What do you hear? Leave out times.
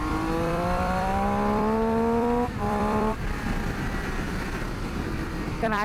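Triumph Street Triple's three-cylinder engine on its stock exhaust, heard from the rider's seat while riding. It runs steadily.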